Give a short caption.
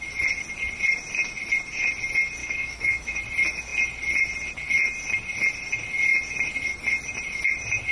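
Pieces of selenite crystal handled, tapped and rubbed together close up, making many small irregular clicks and scrapes. A continuous high-pitched tone runs under them throughout.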